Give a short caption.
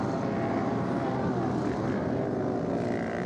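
A pack of racing motorcycles with their engines running hard together, the pitch rising and falling as the riders work the throttle through the bends.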